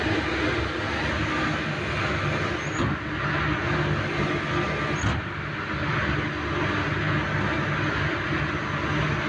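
Steady machinery noise inside the cab of a WAG-7 electric locomotive, with two sharp clicks about two seconds apart near the middle.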